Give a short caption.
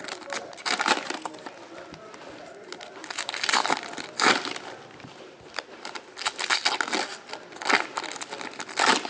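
Foil wrappers of Panini Prizm basketball card packs crinkling and tearing as they are ripped open and handled, in irregular rustling bursts.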